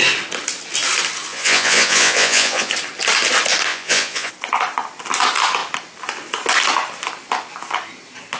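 Foil pouch of molding powder crinkling and rustling in the hands as it is handled and tipped to pour powder into a cup of water. The crinkles come in irregular crackles and die away about a second before the end.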